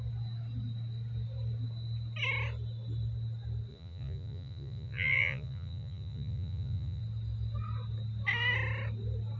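Cat meowing three times, short calls a few seconds apart, over a steady low hum.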